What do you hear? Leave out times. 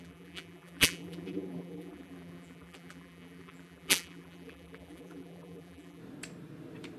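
Lever-action nutcracker crushing nut shells in its steel cylinder.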